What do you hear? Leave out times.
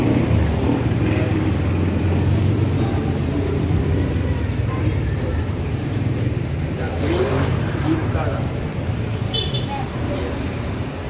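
Small plastic bags of fishing lures crinkling as they are handled and opened, over a steady low rumble.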